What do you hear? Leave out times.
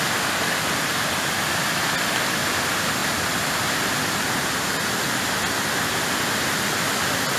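Muddy rainwater runoff rushing down a washed-out dirt road and pouring over its broken edge like a waterfall: a steady, unbroken rush of water.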